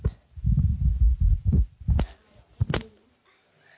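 Handling noise from a phone: muffled low thumping and rubbing against its microphone, then two sharp taps, about two and three seconds in.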